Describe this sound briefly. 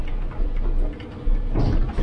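City bus engine idling, with a series of sharp clicks and knocks from inside the cab.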